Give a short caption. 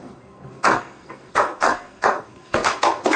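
A slow clap.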